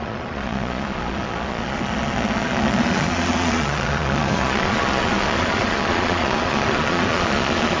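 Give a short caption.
Busy street traffic with double-decker buses' diesel engines running and pulling past over steady road noise.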